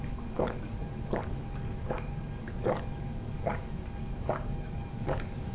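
A man gulping a drink straight from a glass bottle: seven wet swallows, evenly spaced about three quarters of a second apart.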